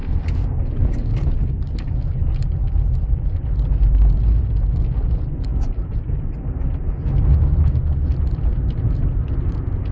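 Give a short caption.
Car driving on city streets, heard from inside the cabin: a steady low rumble of engine and tyres, with frequent small knocks and rattles as the car runs over tram tracks and cobblestones.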